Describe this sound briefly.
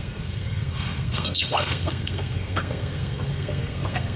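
Outdoor woodland ambience: faint high insect trills come and go over a steady low rumble.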